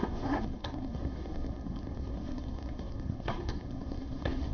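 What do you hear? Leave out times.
Handling noise from action-camera mounting accessories, a fabric head strap with plastic mounts and clips.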